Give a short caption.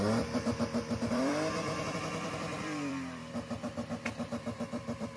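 BMW E30's engine being revved hard while stationary, its pitch climbing and falling again and again. Several times it is held flat at the top with a fast stutter, typical of bouncing off the rev limiter.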